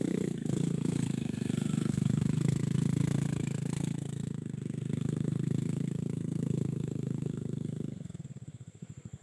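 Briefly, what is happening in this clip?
Trail motorcycle engine at low speed, its revs rising and falling as the rider throttles over a rough plank bridge.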